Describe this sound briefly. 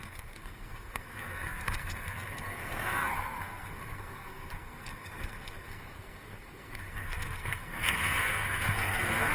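Wind rushing over the microphone of a bicycle-mounted camera, with tyre rumble from riding on cracked asphalt.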